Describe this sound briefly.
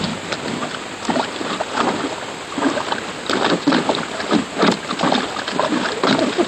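German shepherd puppy splashing and pawing at the water in a plastic kiddie pool.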